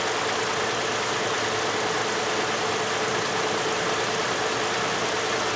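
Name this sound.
car engine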